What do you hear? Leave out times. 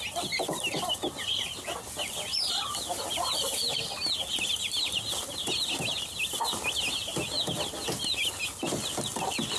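Chicks peeping in many quick, high chirps while a mother hen clucks now and then.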